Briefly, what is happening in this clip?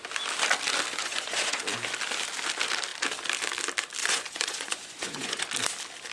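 Bubble wrap and a plastic courier bag crinkling and rustling as hands handle and unwrap a parcel, a dense run of small crackles.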